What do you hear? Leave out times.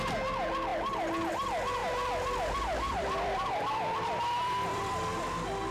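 Police car sirens.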